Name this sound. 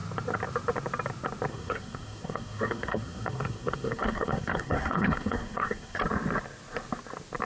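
clicks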